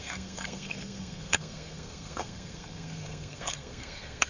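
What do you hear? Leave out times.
Geological hammer (rock pick) striking limestone again and again as it chips under a fossil crinoid.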